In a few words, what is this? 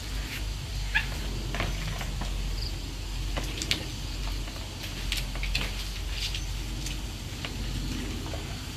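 animal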